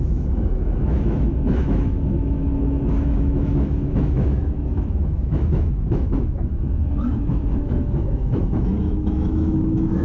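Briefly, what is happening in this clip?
Running noise heard inside a JR East E233-series electric train's motor car: a steady, loud rumble of steel wheels on rail with scattered clicks.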